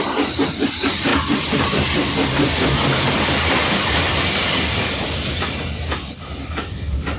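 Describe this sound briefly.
Steam locomotive working past.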